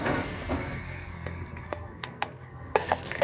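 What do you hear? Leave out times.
Metal spoon stirring and scraping in a plastic bowl of dissolved yeast water.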